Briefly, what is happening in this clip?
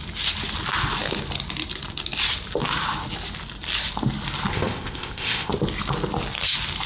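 Silicone spatula folding flour into whipped egg-and-sugar sponge batter in a glass bowl: soft, irregular scraping and squelching strokes with scattered sharp clicks.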